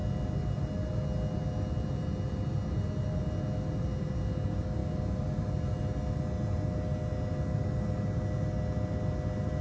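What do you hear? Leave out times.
Cabin noise of an Embraer E170 climbing after takeoff: a steady low roar of rushing air and its GE CF34 turbofan engines, with a few constant whining tones held over it.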